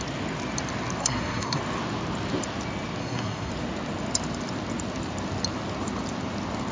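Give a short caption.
Pine kindling burning among charcoal in a mangal brazier, giving scattered sharp crackles and pops over a steady background hiss.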